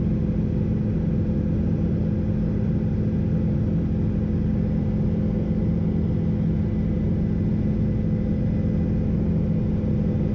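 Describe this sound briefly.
Helicopter in cruising flight heard from inside the cabin: a loud, steady drone of engine and rotor, with a deep rumble under a few steady hum tones.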